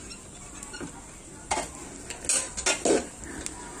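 A slotted spatula knocking and scraping against a steel cooking pot as cooked biryani rice is turned over from the bottom up. Several short clinks and scrapes start about one and a half seconds in, the loudest about halfway through.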